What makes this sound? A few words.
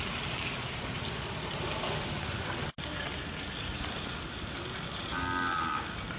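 cow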